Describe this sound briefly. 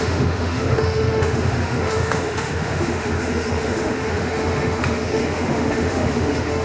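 Vehicle engine idling: a steady low hum with a constant tone over it, and a few light clicks.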